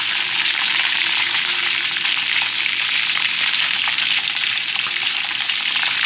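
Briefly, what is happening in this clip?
Chicken wings shallow-frying in hot oil in a flat aluminium pan: a steady, dense sizzle.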